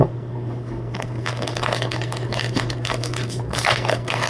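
Foil wrapper of a Pokémon trading-card booster pack being torn open and crinkled by hand. Dense crinkling starts about one and a half seconds in and grows, loudest near the end, after a single soft knock just after the start.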